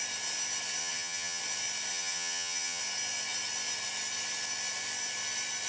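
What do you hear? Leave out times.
Hot-air rework station blowing through a very small nozzle to melt the solder of a tiny surface-mount connector.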